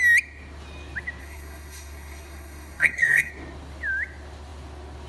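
Alexandrine parakeet whistling: two loud, sharply rising whistles about three seconds apart, each followed by a shorter, softer whistle.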